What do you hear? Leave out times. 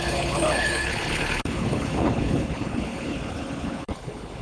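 Motor vehicles running slowly along a road: a steady low engine hum, with voices faintly under it. The sound changes abruptly several times.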